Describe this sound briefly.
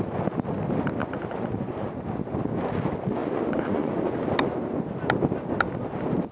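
Wind buffeting the microphone, a steady rumbling noise, with a few scattered sharp clicks.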